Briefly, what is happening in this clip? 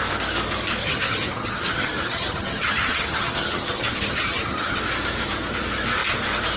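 Tyco HO slot cars running flat out around a plastic track: a steady high motor whine with scattered clicks and rattles.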